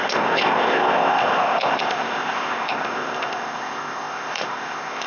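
Sharp plastic clicks from steering-wheel trim parts being handled and fitted together: a few separate clicks, the loudest about four and a half seconds in, over a low steady hiss.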